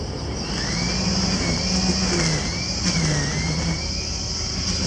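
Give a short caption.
Engine-powered brush cutter running at high speed while cutting grass.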